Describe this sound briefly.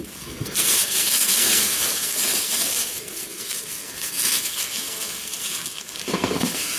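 Clear plastic bags crinkling and rustling as they are handled, with scattered clicks and knocks.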